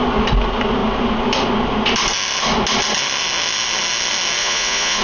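MIG welder tack welding steel jig pieces in place. There are two arcs: a short one about two seconds in, then a steadier one of about two seconds that stops shortly before the end.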